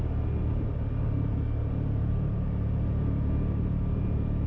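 Motor vehicle engine running at a steady pace while driving, a steady low drone with road noise.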